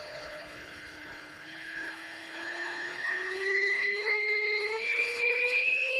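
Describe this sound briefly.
Electric ducted fan of a Jepe Jets Mirage 2000 model jet, run up while held by hand for a static thrust test. Its whine climbs steadily in pitch and grows louder as the throttle is opened.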